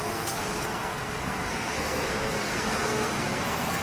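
Road traffic noise from cars passing on the street, a steady hum and rush.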